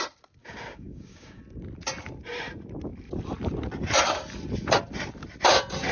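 Half a dozen irregular scraping strokes of grain being scraped over asphalt, with a quiet gap about a second in.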